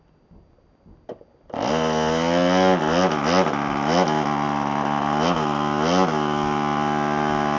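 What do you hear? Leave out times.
PAW 29 model aircraft diesel engine, freshly rebuilt, flicked over by hand on its propeller with a few short pops.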